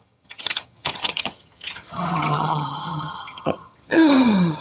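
Foil blind-bag packet crinkling and crackling as it is opened and the toy pulled out, in short scattered bursts over the first couple of seconds. Then a person's voice is heard, ending in a falling exclamation near the end.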